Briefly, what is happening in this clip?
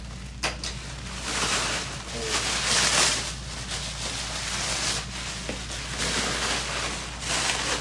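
Black plastic stretch wrap being pulled off a machine and crumpled, crinkling and rustling in repeated bursts with a few sharp snaps, over a steady low hum.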